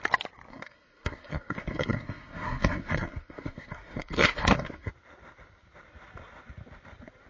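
Splashing, bubbling and knocking of water and swimmers picked up by a waterproof camera at and below a swimming pool's surface during an underwater hockey game, coming in irregular bursts of crackling clicks.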